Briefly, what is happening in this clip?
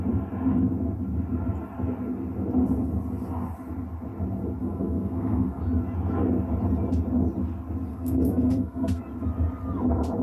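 Harrier jump jet's Rolls-Royce Pegasus turbofan heard in flight overhead.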